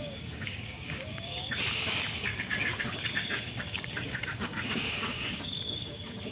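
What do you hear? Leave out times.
Insects trilling steadily at a high pitch.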